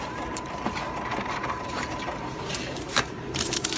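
Plastic shopping bags being handled on a metal checkout bagging rack: scattered metallic clicks and rattles, with one sharper clack about three seconds in. A faint steady high tone sounds through the first two-thirds.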